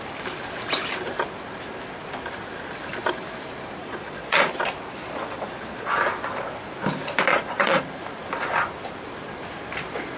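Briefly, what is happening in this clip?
Handling of aluminium-alloy pill-capsule keyrings being taken out of clear plastic bags: crinkling and rustling of the plastic with scattered sharp clicks and taps of the metal capsules.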